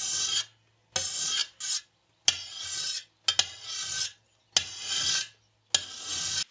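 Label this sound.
blade cutting cardboard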